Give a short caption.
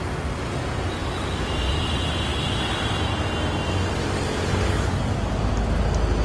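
Busy road traffic passing: a steady low rumble of engines and tyres from cars, buses, auto rickshaws and motorbikes.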